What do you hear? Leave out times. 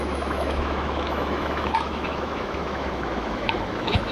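Small forest stream running and trickling over rocks, a steady rush of water.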